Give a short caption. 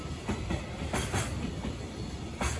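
Container freight train's flatcars rolling past at close range: a steady low rumble of wheels on rail, with repeated clacks as wheel sets cross rail joints.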